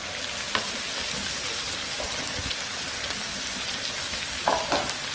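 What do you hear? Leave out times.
Sliced onions and tomatoes sizzling steadily in oil in a nonstick pan, stirred with a wooden spatula.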